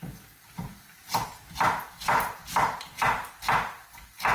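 Kitchen knife chopping artichoke on a wooden cutting board: a steady run of about ten knocks, a little over two a second, faint at first and louder from about a second in.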